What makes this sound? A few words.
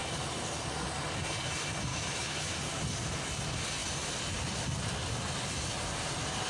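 tractor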